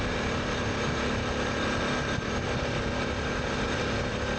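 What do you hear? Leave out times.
ATV engine running steadily under way at a constant cruising speed, heard from on the machine itself.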